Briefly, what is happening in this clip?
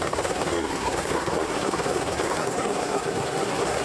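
UH-60J rescue helicopter's main rotor and twin turboshaft engines running loud and steady as it flies in low to land.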